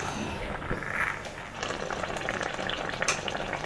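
Thick maida halwa cooking in ghee and oil as it is stirred with a wooden spatula: a steady faint crackle of frying, with a few light knocks of the spatula against the pot.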